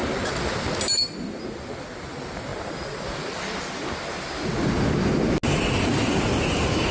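A few light metal clinks from a gear puller being handled, over a low rumbling noise. About five and a half seconds in, after a cut, a steady hiss of compressed air from a blow gun starts, blowing out an opened electric motor housing.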